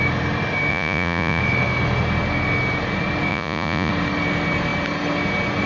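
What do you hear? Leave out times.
Ascom RTG 40+40 rubber-tyred boat hoist driving, its engine running at a steady low hum. A continuous high-pitched tone sits over the engine.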